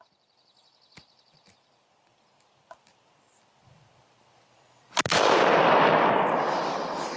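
.577 Snider carbine firing one 130-year-old black-powder cartridge about five seconds in: a single sharp shot whose report rolls on loudly and dies away over the next two seconds or so.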